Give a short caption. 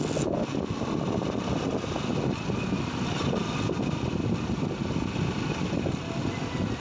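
Motorcycle engine running steadily while riding, with irregular wind noise buffeting the microphone.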